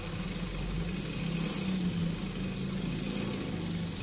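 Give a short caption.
Electric pedestal fan with a modified rim-shaped blade running down to a stop, a low motor hum under the whir of the blade.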